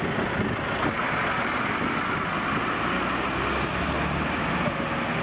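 Busy city street traffic: a steady wash of engines and tyre noise, with a heavy lorry's engine hum coming in close by in the second half.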